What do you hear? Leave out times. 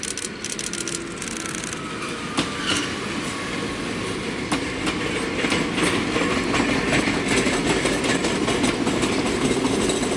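Chichibu Railway 7000 series electric train passing close by, with wheels clicking over rail joints.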